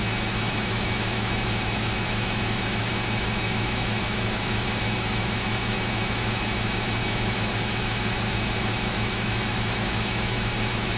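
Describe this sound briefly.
Steady, unchanging hum and hiss picked up by a computer's microphone, with a few fixed hum tones and no other events.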